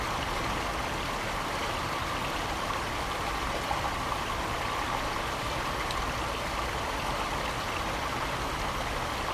Berlin, Görlitzer Park - little artificial creek at bridge
little artificial creek in Görlitzer Park Berlin, near small bridge